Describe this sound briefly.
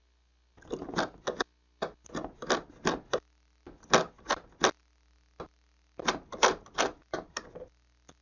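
A long wing-retaining thumb screw being twisted by hand into the wing of a foam RC model airplane: irregular small clicks and scraping in short clusters.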